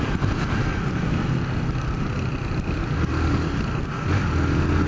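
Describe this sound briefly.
Honda CG 150 Fan's single-cylinder four-stroke engine under way, heard from the bike itself. Several times over it pulls up in pitch through the gears and holds, with short drops between as the throttle is rolled off or a gear is changed.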